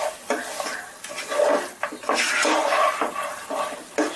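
Wooden spatula stirring chicken bone pieces through a thick masala in a non-stick pan, scraping and knocking against the pan at irregular intervals, about five louder knocks.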